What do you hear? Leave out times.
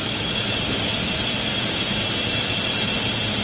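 Steady drone of running air-conditioning plant machinery.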